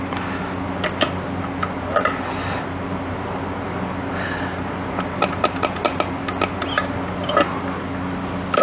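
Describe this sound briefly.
Scattered clicks and taps from a hand-operated cone-type seal stretcher being set up and worked.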